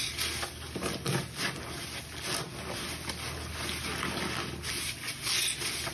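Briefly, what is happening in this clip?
A sponge squeezed and kneaded by rubber-gloved hands in a plastic basin of foamy soapy water: irregular wet squelches and crackling suds, over a steady low hum.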